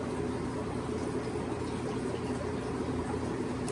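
Steady water bubbling and low hum of aquarium equipment in a fish room, with one faint click near the end.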